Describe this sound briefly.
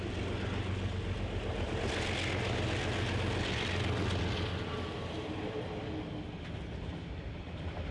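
Two GE DX-class diesel locomotives working hard in a high notch on a grade as they pass.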